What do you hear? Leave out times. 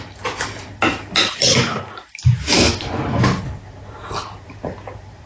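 Close eating sounds.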